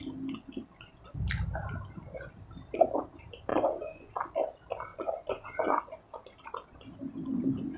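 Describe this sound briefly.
Close-up ASMR eating sounds: wet squelching and sticky clicks as rice and paneer masala gravy are mixed and squeezed by hand, along with wet chewing and lip smacks.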